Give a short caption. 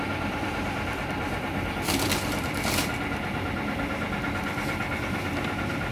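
Caterpillar 330D L excavator's diesel engine running under hydraulic load as it digs and loads a dump truck.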